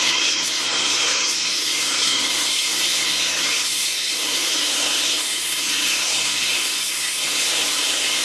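Belt grinder running with a leaf-spring steel knife blade held against the belt to grind its edge bevel: a steady grinding hiss.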